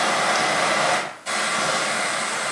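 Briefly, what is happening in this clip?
Cassini's Radio and Plasma Wave Science antenna data from inside Saturn's rings, turned into sound and played over a lecture hall's speakers.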